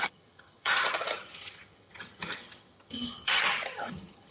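Knife spreading guacamole on toast: a scrape of the blade across the bread about a second in, then a sharper clink and scrape near the end.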